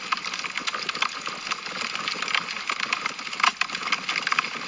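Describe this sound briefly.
Wood logs burning in a fireplace, crackling steadily: a dense run of quick pops and snaps over a soft hiss.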